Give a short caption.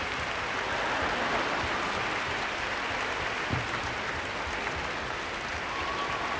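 Large audience applauding steadily in an arena, a continuous even clatter of many hands.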